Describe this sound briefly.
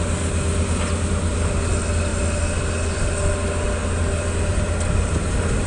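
Hitachi ZX200 hydraulic excavator's diesel engine running steadily: a constant low rumble with a faint steady tone above it.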